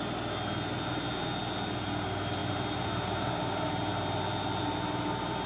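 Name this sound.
washing machine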